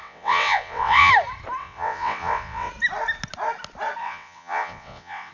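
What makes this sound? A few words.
dog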